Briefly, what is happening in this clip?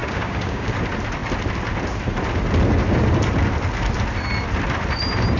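Heavy rain falling during a thunderstorm.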